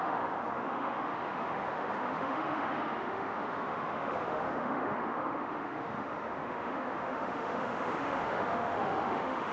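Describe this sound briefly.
Street traffic: cars passing on the road, a steady hiss of tyres and engines.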